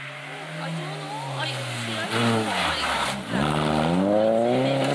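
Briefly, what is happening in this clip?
Rally car engines revving hard through a bend, the note climbing and falling steeply again and again as the drivers change gear and come off and back onto the throttle. Four short passes by different cars follow each other.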